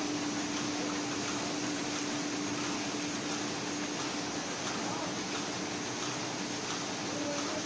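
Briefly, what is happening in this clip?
An offset printing press fitted with an anilox coating unit and a UV curing conveyor dryer, running steadily: a continuous mechanical drone with a constant low hum and a high hiss.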